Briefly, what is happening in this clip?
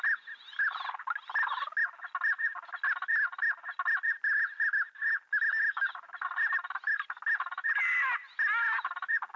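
A flock of ducks calling in a dense, rapid gobbling chatter with a few rising calls.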